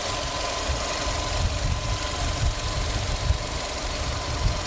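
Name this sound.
car engine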